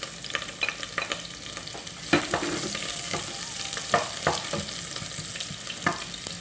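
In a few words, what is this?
frying onions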